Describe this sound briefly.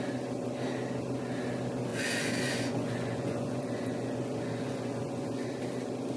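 Steady low hum of room noise in a small room.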